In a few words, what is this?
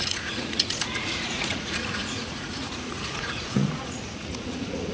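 birds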